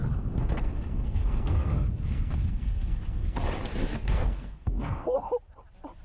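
Wind buffeting the camera microphone over the rumble and rattle of a Commencal Meta AM enduro mountain bike riding fast down a leaf-covered dirt trail. The noise drops away about five and a half seconds in as the bike slows, just after a brief pitched squeal or call.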